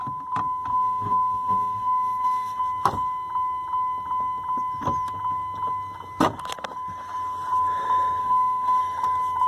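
Dodge Ram 2500 truck's dash warning chime beeping in a rapid, even series. Clicks and knocks of pliers and the plastic instrument cluster housing being worked loose sound over it, the sharpest about six and a half seconds in.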